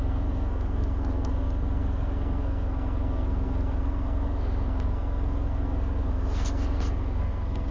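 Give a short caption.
A steady low machine hum, like an idling engine.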